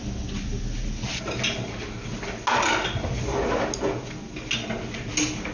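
Kitchen clatter: metal utensils knocking against steel pots and pans, with one loud clank about two and a half seconds in, followed by a brief rattle, and a few lighter knocks after it.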